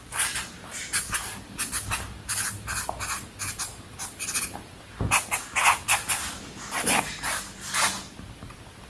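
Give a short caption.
Felt-tip Sharpie marker writing on a sticky-note pad.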